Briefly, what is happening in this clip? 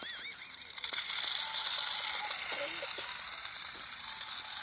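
Small electric drive motors and plastic gearboxes of a two-wheeled GbLife PEG-88 RC stunt car whirring with a fast ratcheting rattle as it drives over brick pavers.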